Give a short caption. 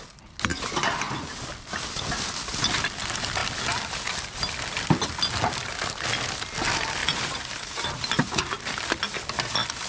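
Empty aluminium drink cans and glass bottles clinking and clattering against each other as a plastic garbage bag of them is handled and shifted in a car boot, with the bag rustling.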